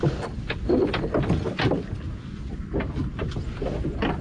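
Gillnet being hauled by hand over the side of a fibreglass panga: irregular knocks and rattles of the net and its catch against the hull, the loudest about one to two seconds in.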